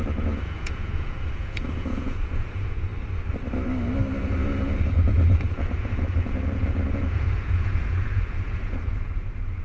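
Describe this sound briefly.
KTM 200 XC-W single-cylinder two-stroke dirt bike engine under way, its pitch rising and falling several times as the throttle is opened and closed. A heavy low rumble runs underneath throughout.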